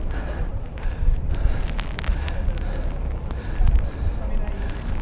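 Wind buffeting the handheld camera's microphone in a steady low rumble while the person holding it walks on a wet path, with footsteps and a few scattered clicks.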